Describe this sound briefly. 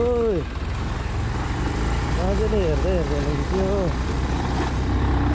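Motorcycle engine running at low speed as the bike rides over a rough, rocky dirt road, with a steady low rumble.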